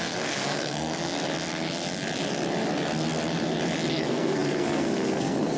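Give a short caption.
Several 150 cc racing kart engines running at high revs together, their overlapping buzzing pitches rising and falling as the karts race through the corners.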